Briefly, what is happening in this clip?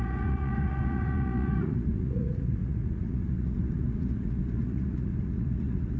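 Cabin noise of an Airbus A330 airliner on approach: the steady, deep roar of the engines and airflow.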